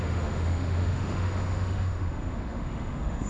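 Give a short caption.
Road traffic.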